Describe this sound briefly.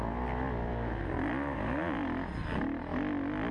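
Motocross dirt bike engine from the rider's helmet camera, revving up and falling off over and over as the rider works the throttle through turns and jumps, over heavy wind rush on the microphone.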